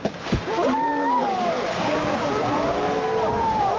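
Discharge water of the Tsūjun Bridge stone arch aqueduct bursting out of its outlets: a sudden rush of gushing water starts about half a second in and carries on loud and steady. A crowd of onlookers exclaims over it, and two sharp knocks come just before the rush.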